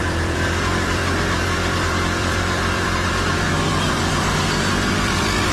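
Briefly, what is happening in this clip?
ATV engine running at steady revs.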